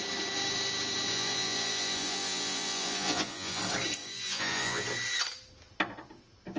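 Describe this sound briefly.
Power drill with a 3/16-inch bit running at a steady whine, drilling from the back side through pre-drilled holes.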